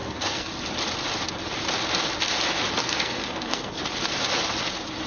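Heavy rain hitting a moving car's windshield and body, heard from inside the car as a steady, dense hiss with scattered sharp ticks of drops.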